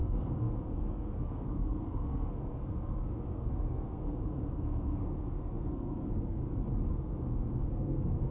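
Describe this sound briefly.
Steady road and engine rumble inside a car's cabin, cruising at highway speed of about 57 to 59 mph.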